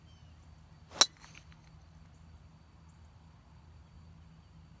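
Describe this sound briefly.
Golf driver striking a teed ball.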